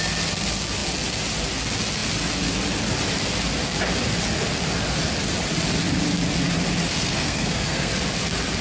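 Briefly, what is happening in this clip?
Bean sprouts sizzling steadily in hot oil on a heavy iron pan, with scattered sharp clicks and scrapes of a metal spatula stirring them.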